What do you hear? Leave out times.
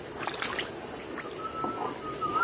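Steady high-pitched insect chorus.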